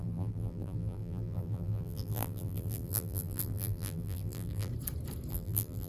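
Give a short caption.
A rabbit chewing leafy greens.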